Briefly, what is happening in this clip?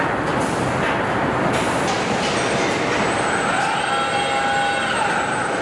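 Truck assembly-line machinery running.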